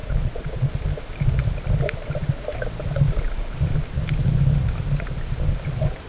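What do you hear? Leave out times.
Muffled underwater sound heard through a camera's waterproof housing: a low churning rumble of water moving against the case, with scattered faint clicks and crackles.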